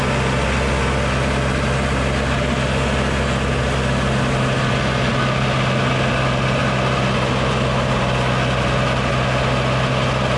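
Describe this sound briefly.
Diesel engine of a Komatsu D51PX-22 crawler dozer running steadily, heard from inside the operator's cab as the machine travels.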